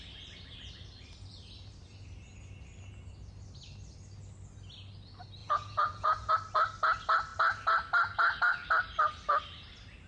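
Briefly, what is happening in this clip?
Loud turkey yelping.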